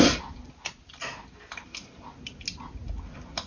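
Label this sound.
latex peeling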